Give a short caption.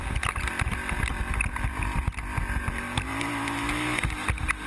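ATV engine running under way, its pitch climbing and dropping again several times as the throttle opens and eases, over a heavy low rumble from the ride.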